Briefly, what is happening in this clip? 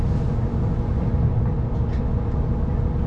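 Inside a moving TTC city bus: steady low rumble of the engine and road with frequent rattles and knocks from the cabin.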